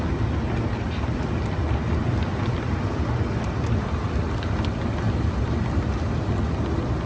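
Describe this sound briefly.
HO scale model train rolling past along the track: a steady low rumble of wheels on rails and the locomotive motor, with a few faint clicks.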